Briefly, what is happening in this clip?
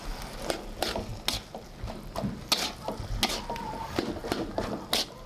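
Fried rice cooking in a wok: a steady sizzle of the boiling sauce under the rice, with repeated sharp scrapes and knocks of the spatula against the wok as the rice is stirred in. The scraping comes in two busy stretches.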